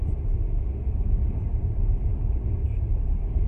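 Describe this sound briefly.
Passenger train running at speed, heard from inside the carriage: a steady low rumble of wheels on rails, with a few faint brief clicks.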